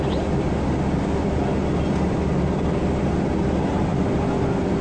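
Bulk carrier's machinery running with a steady low hum, a higher steady tone growing a little stronger about four seconds in.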